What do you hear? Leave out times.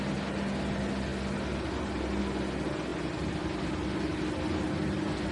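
Steady low hum over an even hiss of background noise, with no speech.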